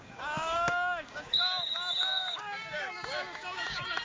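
Football players and sideline voices shouting and cheering as a pass is completed for a touchdown, with one long held shout about half a second in. A steady high whistle sounds for about a second in the middle.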